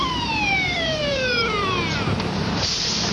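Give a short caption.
Fire truck siren wailing up to a held pitch.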